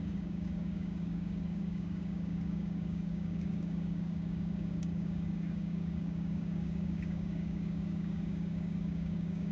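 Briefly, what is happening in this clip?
Steady, loud cabin drone of a Boeing 737-700 heard from a forward seat, its CFM56-7B jet engines running at idle before takeoff. The hum holds one pitch.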